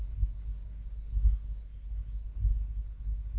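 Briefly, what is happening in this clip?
Loud steady electrical mains hum: a low buzz with its overtones that does not change, with a few faint ticks now and then.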